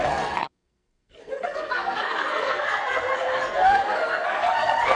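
The tail of a short recorded voice clip, a brief gap, then a recorded crowd laughing, many voices at once, from about one and a half seconds in.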